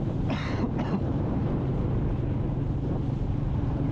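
Motorbike engine running steadily while riding, with wind buffeting the microphone. A brief hiss sounds about half a second in.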